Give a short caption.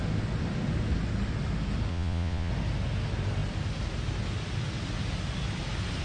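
Street traffic on a wet road: a steady low rumble of engines under a constant hiss of tyres and rain-wet ambience.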